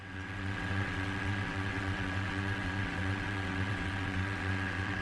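Steady hum with several fixed tones over a constant hiss, fading in at the start: the recording's own background noise.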